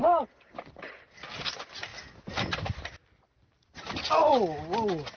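A person's voice exclaiming a drawn-out, wavering "oh" near the start and again near the end, with scattered scuffing and rustling noise between, broken by a brief dead-silent gap in the middle.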